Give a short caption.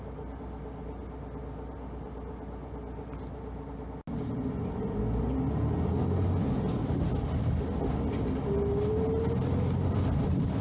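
Route bus heard from inside the cabin: the engine idles steadily while the bus stands still.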